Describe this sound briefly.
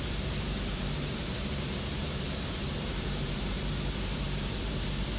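Loud, steady drone of a B-25 Mitchell bomber's twin radial engines with heavy rushing air noise, heard from inside the aircraft's nose.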